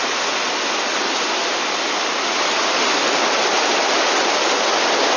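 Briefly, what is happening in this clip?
River rapids: whitewater rushing steadily over rocks.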